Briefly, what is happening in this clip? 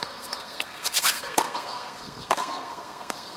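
Frontón ball smacking against the court wall and racket.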